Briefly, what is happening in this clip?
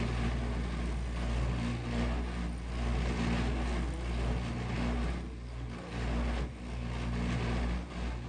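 Clog-hollowing spoon-drill copying machine running with a steady motor hum.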